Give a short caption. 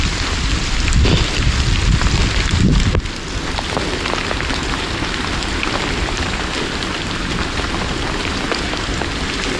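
Rain pattering on a cyclist and his camera during a ride on a wet towpath: a steady hiss broken by about five short low thumps.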